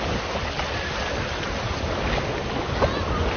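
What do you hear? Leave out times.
Small sea waves breaking and washing up the sand at the water's edge, a steady surf, with wind buffeting the microphone in low rumbling gusts.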